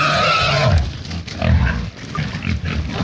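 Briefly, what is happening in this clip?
Feral pig, caught and held by hunting dogs, squealing in distress.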